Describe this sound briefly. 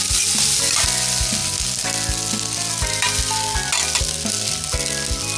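Egg and rice stir-frying in a hot iron wok: a steady sizzle, with frequent sharp clicks and scrapes of a metal ladle against the wok as the rice is stirred and tossed.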